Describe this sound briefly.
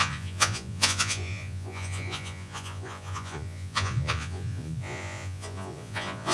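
Office sounds: a run of irregular clicks, taps and sharp knocks from office objects being handled, over a steady low hum.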